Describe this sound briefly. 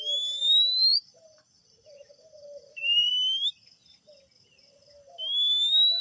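Male Oriental magpie-robin whistling.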